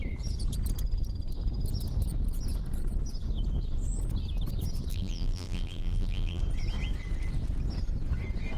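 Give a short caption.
Volcanic eruption rumbling, deep and loud.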